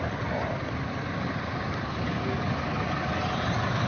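Ford Model A's four-cylinder engine running at low speed as the car drives slowly past, growing a little louder as it comes closer.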